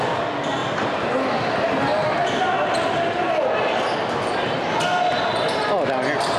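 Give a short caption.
Basketballs bouncing on a hardwood gym floor, over voices talking throughout and echoing in the large hall.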